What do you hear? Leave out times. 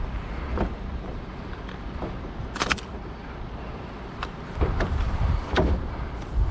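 Steady low rumble with several sharp clicks and knocks from an insulated hot stick and its metal fittings being handled.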